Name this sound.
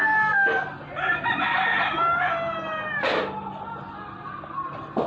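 rooster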